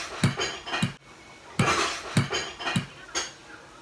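Metal fork clinking and knocking against a plate while stirring and twirling saucy noodles, about seven sharp, unevenly spaced clinks.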